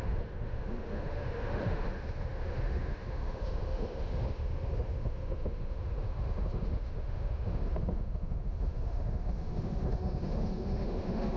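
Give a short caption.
Budapest tram running along its line, heard from aboard.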